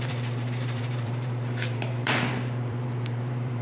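Salt being shaken from a plastic shaker onto diced raw chicken in a stainless steel bowl: faint rustling and one sharp tap a little over two seconds in, over a steady low hum.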